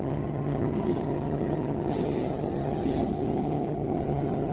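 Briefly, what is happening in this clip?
Stockholm Metro C14 train running, heard from inside the car: a steady rumble of the wheels on the track.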